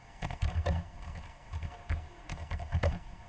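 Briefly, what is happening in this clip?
Computer keyboard being typed on: irregular key clicks, a dozen or so in quick uneven runs.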